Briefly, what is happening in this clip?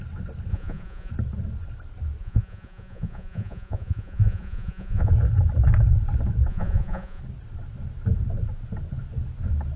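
Water slapping and sloshing against the side of a small fishing boat, over a low, uneven rumble, with scattered knocks and splashes.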